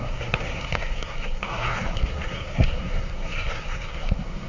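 River water lapping and splashing against a camera held at the water line, with a low rumbling wash and scattered small splashes and clicks.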